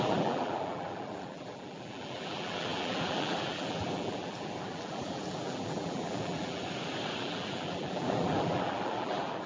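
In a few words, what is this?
ocean waves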